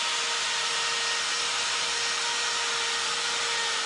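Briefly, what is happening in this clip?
Die grinder running at a steady high-speed whine with a half-inch Saburrtooth tapered flame bit, burring into the wood of a bear carving to rough out an eye. The motor's whine holds one pitch throughout, over the hiss of the bit cutting wood.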